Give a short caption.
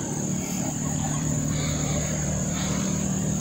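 Insects droning in one steady high-pitched tone.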